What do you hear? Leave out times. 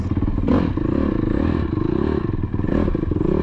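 ATV engine running.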